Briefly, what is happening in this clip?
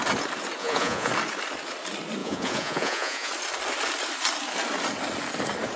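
Steady rushing noise of wind and snow while being towed downhill in a ski-patrol rescue toboggan, with scattered clicks and knocks.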